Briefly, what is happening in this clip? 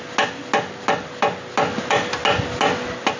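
Plastic mallet tapping a part down onto a shaft inside a lathe headstock gearbox.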